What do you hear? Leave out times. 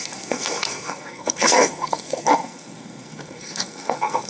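English bull terrier chewing and mouthing a knotted rope toy.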